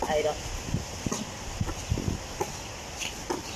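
Hands slapping a ball as two players volley it back and forth, one sharp hit roughly every second.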